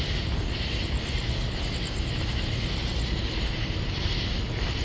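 Chorus of night-singing insects, the sound taken for cicadas: a high buzzing that pulses about twice a second, over a steady low rumble.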